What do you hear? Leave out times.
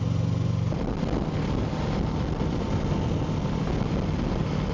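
2007 Kawasaki Ninja 650R's parallel-twin engine running while it is ridden, mixed with wind and road noise on the helmet microphone.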